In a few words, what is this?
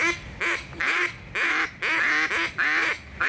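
duck call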